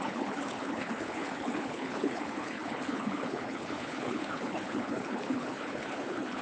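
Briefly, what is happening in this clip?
River water rushing steadily over stones, a fast-flowing current.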